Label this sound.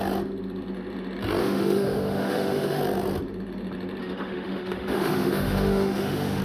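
pullmax machine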